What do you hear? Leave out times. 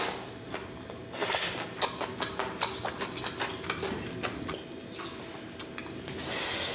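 Noodles being slurped and chewed.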